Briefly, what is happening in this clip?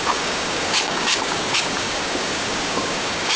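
Hand spray bottle squirting onto hair: short hissy spritzes in three quick groups of three, over a steady background hiss.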